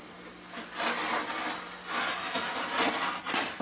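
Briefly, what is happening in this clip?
Irregular rustling, scuffing and knocking as a roll of underlayment paper is handled and worked on a wooden subfloor.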